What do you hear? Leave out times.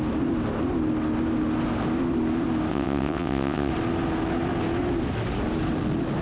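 Racing hydroplane's engine running flat out, heard from on board over rushing wind and water.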